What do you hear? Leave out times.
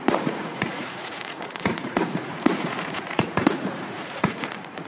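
Aerial fireworks shells bursting with sharp bangs.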